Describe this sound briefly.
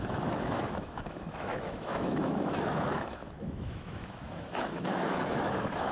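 Skis carving on a groomed piste.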